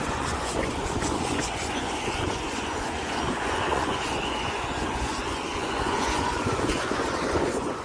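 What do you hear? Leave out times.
Steady road-traffic noise, with a low wind rumble on the microphone.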